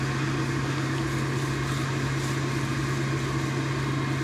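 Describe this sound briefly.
A blower motor hums steadily at a low pitch.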